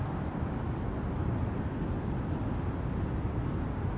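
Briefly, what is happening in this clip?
Steady outdoor background noise, a low rumble with a hiss over it, like distant traffic. Faint short high ticks are scattered through it.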